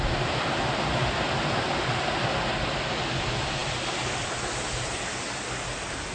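Shallow brook running over stones, a steady rushing of water that starts just after the beginning and slowly fades.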